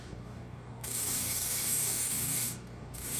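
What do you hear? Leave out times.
Electric bench motor spinning a small 240-grit flap sanding drum, sanding the glued double-ply leather edge of a holster: a steady motor hum with a rasping hiss that comes and goes as the leather is pressed to the drum in four short passes.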